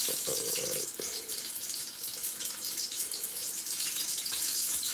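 A steady hiss, heard in every window of this clip, with soft rustling and handling noises in the first second or so as hands work in a plastic-wrapped tray of dumpling filling.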